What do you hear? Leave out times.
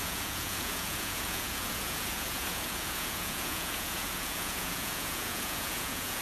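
Fountain water cascading down tiled steps and splashing into a pool, with jets bubbling up from the surface: a steady rush of falling water.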